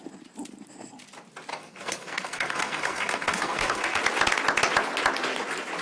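Audience applause: a few scattered claps at first, building into full, steady clapping about one and a half seconds in.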